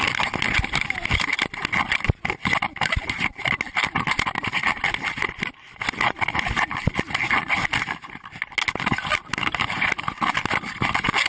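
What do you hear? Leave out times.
Rapid, irregular knocking and rubbing from a GoPro Hero2 in its waterproof housing, jostled as it rides on a running dog.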